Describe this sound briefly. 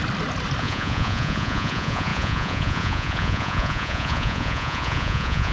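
Steady rushing outdoor noise with a heavy, uneven low rumble underneath.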